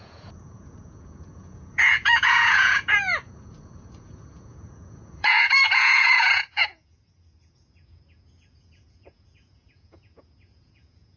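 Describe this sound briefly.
Jungle fowl rooster crowing: four short crows in two pairs.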